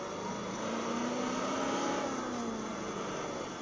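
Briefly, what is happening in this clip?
Vehicle engine heard from inside a car cabin.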